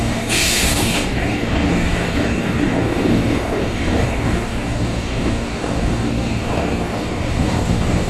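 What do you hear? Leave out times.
Running noise inside a JR 203 series electric multiple unit motor car: a steady rumble of wheels on rail with a low hum from the running gear.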